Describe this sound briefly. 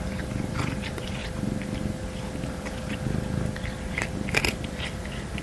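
A domestic cat chewing and crunching small crunchy treats, faint, with a few soft crunches scattered through it.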